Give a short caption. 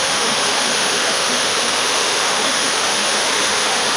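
Fast-flowing flash floodwater rushing steadily, a dense even rush with no pauses in the flow.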